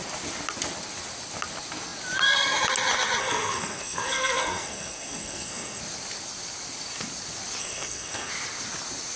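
A horse whinnies, a pitched call of about a second and a half followed by a shorter second call. Before it come three sharp clicks about a second apart.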